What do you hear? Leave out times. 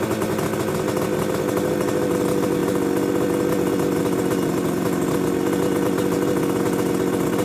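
1972 Yamaha R5C's 350 cc two-stroke parallel twin idling while it warms up after a cold start.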